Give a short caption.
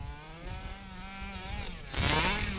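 Small 23cc two-stroke gas engine of an RC bigfoot truck with a DDM tuned pipe, revving up and down as the truck drives in snow.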